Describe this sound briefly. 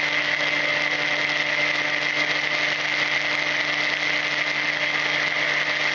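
Volantex Ranger EX RC plane's brushless electric motor and propeller running at a steady cruise throttle, heard from on board: a constant high whine over a lower hum and rushing air, with no change in pitch.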